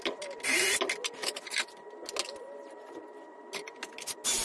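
Cordless drill boring through a wooden drawer front in short bursts, at the start, about a second in and again near the end. Sharp clicks and knocks in between as the metal drilling jig is handled and moved.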